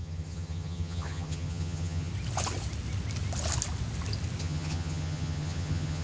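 Steady low rumble of wind on the microphone, with a few light clicks and rustles around two and a half to three and a half seconds in as the fishing rod is lifted and recast.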